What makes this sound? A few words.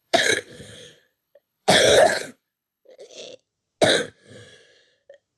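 cough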